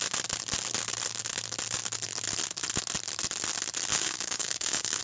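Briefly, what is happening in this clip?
Noisy Niagara ground fountain firework burning, spraying sparks with dense crackling over a hiss.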